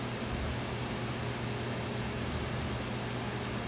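Steady hiss with a low hum underneath: room tone with no distinct events.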